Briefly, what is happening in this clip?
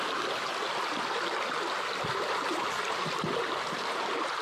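Creek water flowing, a steady rushing hiss.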